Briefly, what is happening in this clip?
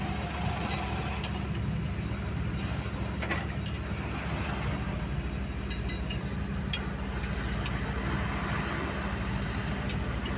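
Diesel engine of a tracked heavy machine running steadily at idle close by, a low continuous rumble.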